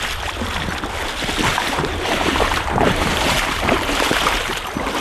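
A person wading through a shallow, flowing river, the water sloshing and splashing irregularly around the legs with each step over the steady rush of the stream.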